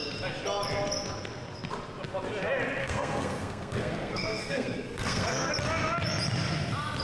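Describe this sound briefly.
Live indoor basketball game: a ball dribbling on a hardwood gym floor, many short high sneaker squeaks, and players' indistinct calls, all echoing in a large gym hall.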